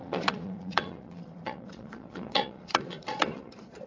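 A mallet tapping on the cast-iron manifold of a 1955 Chevrolet stovebolt inline-six to break it loose from the head once its bolts are out. It makes about a dozen sharp knocks at an uneven pace, fading near the end.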